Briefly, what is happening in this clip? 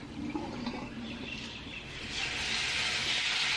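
Kitchen tap running into a bowl of buckwheat, water splashing as the bowl fills to soak the grain for sprouting.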